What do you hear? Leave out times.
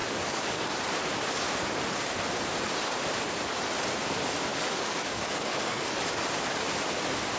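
Skis sliding over snow.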